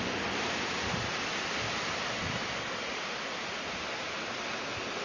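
Steady rushing of small waves breaking on a sandy beach, mixed with wind.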